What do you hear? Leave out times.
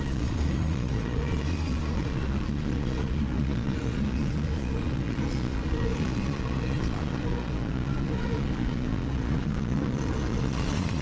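Double-stack intermodal container train rolling past: a steady rumble of freight car wheels on the rails with a regular rhythmic clatter.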